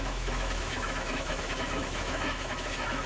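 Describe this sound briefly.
TYM 754 tractor's diesel engine running steadily under load while dragging a land plane over a gravel road, with gravel scraping and rattling against the blade.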